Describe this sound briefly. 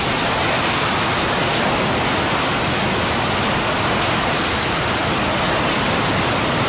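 F/A-18 Super Hornet's twin jet engines running at high power on the carrier's steam catapult, a steady rushing noise.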